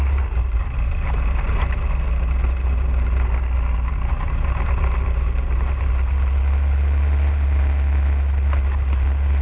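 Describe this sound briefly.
Onboard sound of a racing kart's Briggs & Stratton LO206 single-cylinder four-stroke engine running hard through a lap.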